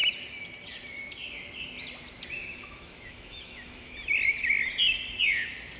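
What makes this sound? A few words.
engine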